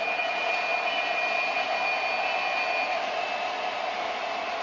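O-gauge model diesel locomotives and freight cars running on track, a steady mechanical running noise. A high steady whine drops out about three seconds in.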